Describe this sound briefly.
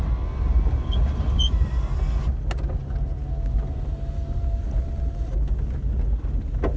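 Jeep Cherokee XJ driving slowly over a rough dirt track: a steady low engine and driveline rumble, with frequent small rattles and knocks as the vehicle bumps along.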